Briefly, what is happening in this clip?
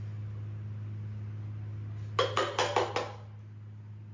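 Metal tools and engine parts clinking and knocking against a Toyota 2TR-FE engine block on an engine stand, in scattered single knocks and short quick clusters, over a steady low hum.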